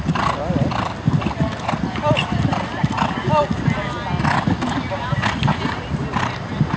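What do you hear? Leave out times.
Hoofbeats of a horse cantering on an arena's dirt footing, a quick run of short thuds.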